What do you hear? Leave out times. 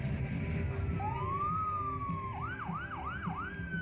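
A siren sweeping.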